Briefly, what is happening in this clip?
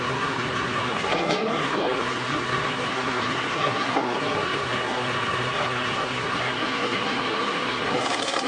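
Case 956 XL tractor's six-cylinder diesel engine running steadily, driving a Binderberger Gigant 30 Z wood splitter, with a few sharp knocks of logs being handled.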